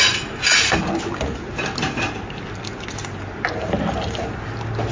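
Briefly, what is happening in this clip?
Steel spoon stirring a thick lentil-and-bottle-gourd curry in a speckled stone-coated pot, clinking and scraping against the pot.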